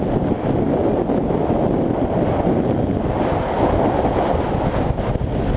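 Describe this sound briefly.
Wind buffeting a microphone held outside the window of a moving camper van, with the van's road noise underneath.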